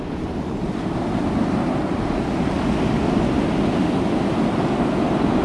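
A steady, even rushing noise, heaviest in the low range, with no separate events in it.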